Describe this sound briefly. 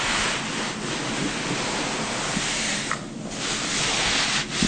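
White cotton towel rubbed and pressed over wet hair: a rough rustling noise that swells and fades with each stroke.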